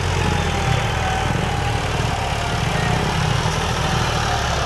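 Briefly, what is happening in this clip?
Massey Ferguson 260 tractor's three-cylinder diesel engine running steadily under heavy load as it pulls a loaded trailer through mud.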